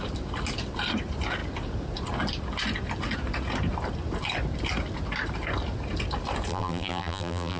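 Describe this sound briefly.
A dog chewing something, with irregular crunches and bites.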